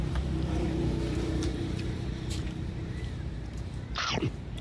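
A motor vehicle's engine running close by, a low steady hum that fades over the first few seconds. About four seconds in comes one short, loud squeal falling sharply in pitch.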